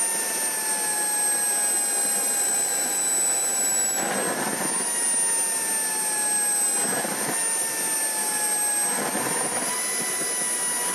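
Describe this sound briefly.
Mini turbojet engine running on a test stand.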